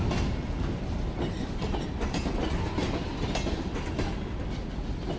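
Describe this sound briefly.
Freight train of tank cars and boxcars rolling past close by: a steady rumble of steel wheels on rail with a running clickety-clack of wheels over the rail joints.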